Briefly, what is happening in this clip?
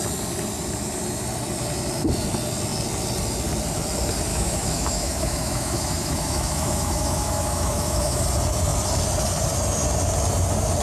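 N scale model diesel locomotive and freight cars running on the track: a steady hiss of the small motor and wheels, with a few sharp single clicks.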